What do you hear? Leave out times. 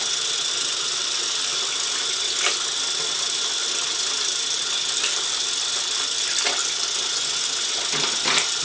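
Bathroom faucet running hot water steadily into a plastic tub full of empty brass cartridge cases, with a few short clicks and knocks scattered through it.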